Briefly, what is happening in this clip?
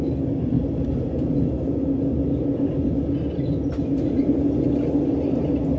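Train running along the track, heard from inside the carriage: a steady low rumble.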